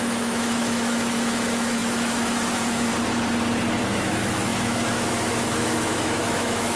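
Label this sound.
generator engine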